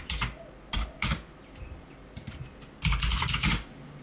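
Typing on a computer keyboard: a few keystrokes at the start, two more about a second in, then a quick run of keystrokes near the end.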